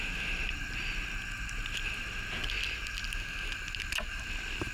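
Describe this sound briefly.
Steady night chorus of calling animals from the marsh, holding two high even tones.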